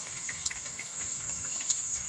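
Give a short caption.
Insects buzzing in one steady high-pitched tone, with scattered faint ticks.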